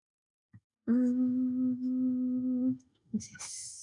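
A woman humming one held note for about two seconds, a steady 'mmm' while she thinks; a short hiss follows near the end.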